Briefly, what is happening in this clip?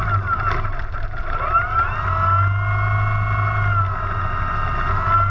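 Electric RC airplane's brushless outrunner motor and propeller whining at low throttle while the plane taxis on the ground.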